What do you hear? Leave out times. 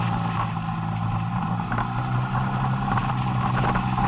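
Motorcycle engine running on a downhill mountain-road ride, its pitch rising and falling as the throttle opens and closes through the bends, with brief dips a few times. Wind rushes steadily over the microphone.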